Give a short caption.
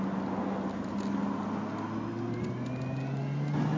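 Electric motors of scooters and electric skateboards whining while riding, over wind and tyre noise.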